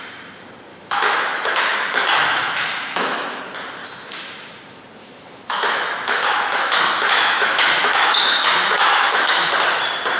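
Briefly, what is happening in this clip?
Table tennis ball knocked back and forth, clicking off rubber-faced bats and bouncing on the table.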